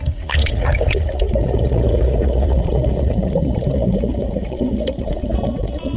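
Underwater water churn and gurgling on an underwater camera as the snorkeler dives toward the seabed, with a short splash about half a second in.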